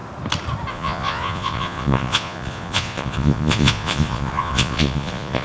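Paintball markers firing: a dozen or so sharp pops at irregular intervals, several close together about two and a half to three and a half seconds in.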